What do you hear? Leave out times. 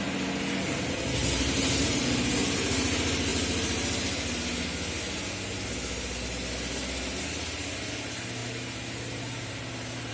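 An engine running steadily with a low hum, its pitch shifting slightly a couple of times.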